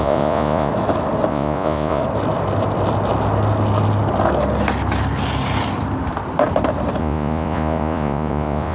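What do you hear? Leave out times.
Skateboard wheels rolling over rough asphalt, a steady grinding roll.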